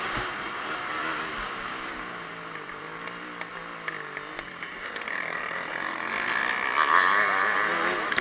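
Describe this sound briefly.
Yamaha WR250F's four-stroke single-cylinder engine revving up and falling back again and again under race load on a dirt track, with steady wind rush on the microphone.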